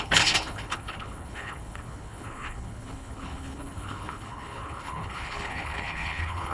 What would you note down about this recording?
operating the handle of a rusty, manual water pump. i wasn't able to get any water running.